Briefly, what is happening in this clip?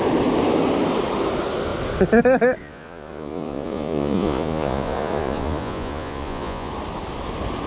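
Surf breaking and washing up the beach, with wind buffeting the microphone.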